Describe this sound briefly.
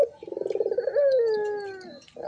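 Puter (Barbary dove) cooing over and over: each coo falls in pitch.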